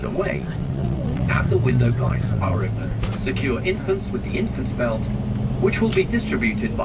Soundscapes > Indoors
Airplane security announcement right before taking off Swiss airline Recorded with Tascam Portacapture X6
plane, aircraft, runway, field-recording, Announcement, takeoff, airplane, take-off